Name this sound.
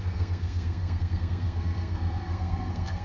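boat engine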